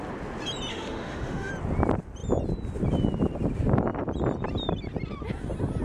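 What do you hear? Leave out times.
Gulls calling, many short squawks from a scattered flock rising off the beach, over a steady low rushing noise.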